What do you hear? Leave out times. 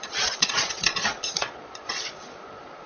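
Two metal spatulas rapidly chopping cookies into ice-cream base on a steel cold plate for rolled ice cream: fast clacking of blade edges on the metal, in two long runs with a sparser stretch between.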